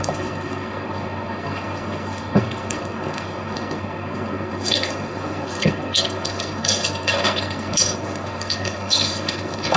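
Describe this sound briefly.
Raw meat squelching and clicking as it is pressed by hand into the hopper of a hand-cranked metal grinder.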